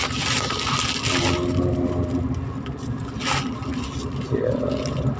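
Bubble wrap and plastic packaging crinkling and crackling as a phone box is pushed out of its bubble-wrap sleeve.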